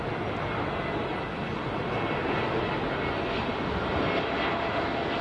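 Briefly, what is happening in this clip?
Jet engines of an Airbus A321 airliner on final approach to land.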